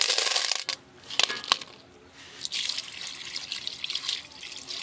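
Snails clattering from a bamboo basket into an aluminium pot, their shells rattling against the metal. From about two and a half seconds in, coconut water pours from a fresh coconut into the pot, splashing over the snails.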